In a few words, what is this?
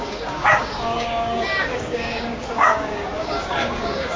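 dog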